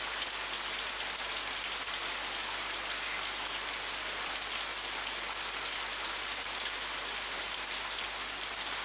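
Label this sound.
rain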